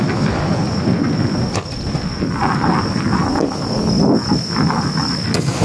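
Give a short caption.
Aerial firework shells bursting.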